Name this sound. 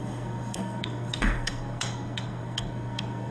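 clicks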